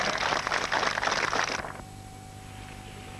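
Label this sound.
applause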